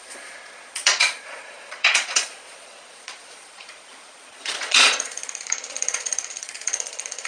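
Mountain-bike rear wheel spun by hand: a few light knocks, then a sharp knock about four and a half seconds in, after which the rear hub's freewheel pawls click rapidly and evenly as the wheel coasts.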